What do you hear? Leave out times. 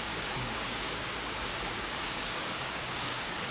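Clear mountain stream flowing down its valley: a steady rushing of water.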